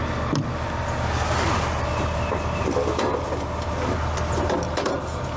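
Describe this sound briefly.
Screws being backed out and the sheet-metal cover of an RV power pedestal opened: scattered sharp clicks and metallic knocks, over a steady low mechanical hum.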